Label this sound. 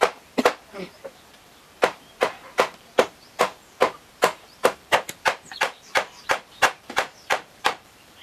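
wood chopping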